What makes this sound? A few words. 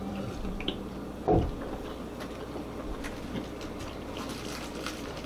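cup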